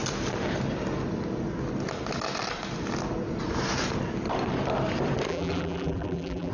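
Black softbox fabric rustling and crinkling as it is pulled and fitted by hand, with scattered clicks and taps. A steady low hum runs underneath.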